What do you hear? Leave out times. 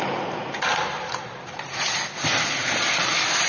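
Handling noise while assembling a ceiling fan: a few sharp clicks and knocks of a metal screwdriver and fan parts, two of them loud.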